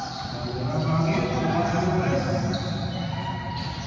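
A basketball bouncing on a hardwood gym floor during a game, with players' voices calling out across the court.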